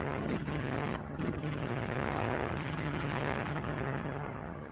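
Field artillery firing: a dense, continuous rumble of gunfire and explosions, with a few sharper reports in the first second and a half, heard on a 1941 newsreel soundtrack.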